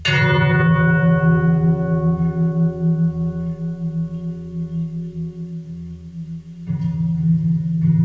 Coop Himmelb(l)au railing test, Vienna
testing the metal railing on a Coop Himmelb(l)au building in Vienna
Vienna, Austria, 7 August 2011